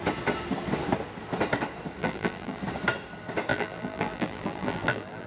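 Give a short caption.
KRL Commuter Line electric multiple unit passing close at speed, its wheels clattering in a dense, irregular run of clicks and knocks over the rail joints and switches of a junction, over a steady rumble.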